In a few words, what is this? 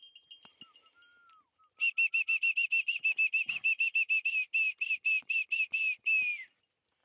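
whistle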